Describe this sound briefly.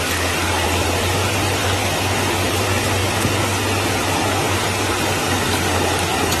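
Steady outdoor background hiss with a low hum underneath.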